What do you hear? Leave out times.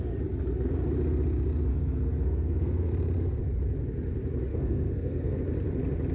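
Chopper motorcycle's engine running at a slow crawl in traffic.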